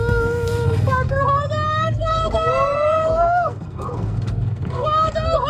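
Polaris RZR side-by-side's engine running as it climbs a rough rocky trail, a steady low rumble heard from inside the open cab. Over it come long drawn-out voice sounds, held and rising in pitch, which are louder than the engine.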